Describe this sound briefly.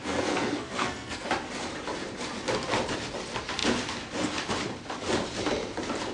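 Empty cardboard toilet-roll tubes clattering and rustling against each other and the plastic crate as a Dalmatian roots through them with its nose, searching for hidden treats. It is a continuous, irregular rattle of light knocks and scrapes.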